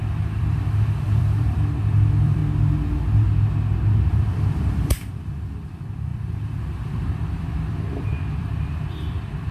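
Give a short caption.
A steady low rumble.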